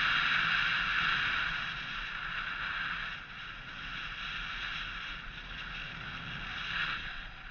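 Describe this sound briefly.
Paragliding variometer sounding a continuous high climb tone in a strong thermal, with wind rushing over the microphone.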